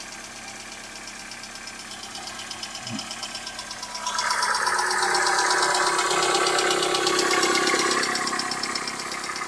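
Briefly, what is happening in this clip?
Toyota 3S-FE inline-four idling cold, with a knock coming through its running. It is a knock from a worn 21-year-old engine that needs repair.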